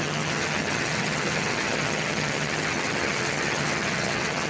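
Steady, fairly loud hiss like static, even and unbroken, with no other sound over it: the recording's own background noise.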